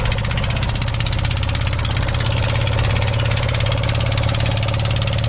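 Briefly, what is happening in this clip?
Wooden fishing boat's engine running steadily as the boat travels across open water, a constant low drone with a faint hiss of water and air over it.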